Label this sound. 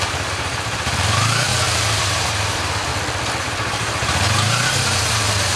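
motorcycle engine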